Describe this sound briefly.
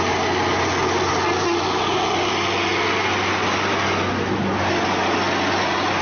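Heavy trucks' diesel engines running as they pass through a mountain bend.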